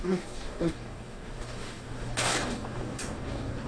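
A woman's short closed-mouth "mm" hums in the first second, then a brief loud hissing burst about two and a half seconds in and a small click just after.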